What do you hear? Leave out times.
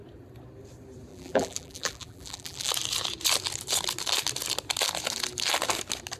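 Foil wrapper of a Topps Finest baseball card pack being torn open and crinkled by hand.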